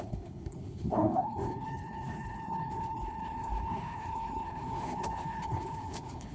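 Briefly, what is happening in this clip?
Airliner hydraulics heard from inside the cabin.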